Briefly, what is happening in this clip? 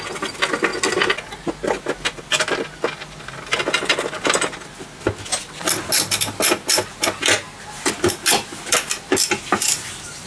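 Hand work on a bench grinder's grinding wheel and metal guard.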